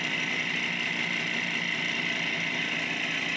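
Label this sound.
motorcycle engine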